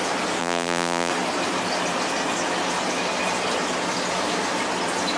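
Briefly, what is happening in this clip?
Steady running and splashing of water from a turtle aquarium's filter, with a faint low hum underneath.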